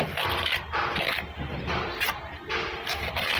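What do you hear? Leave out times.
Irregular scraping and dabbing strokes of a hand working thick textured paint into a rough exterior wall, each stroke a short rasp.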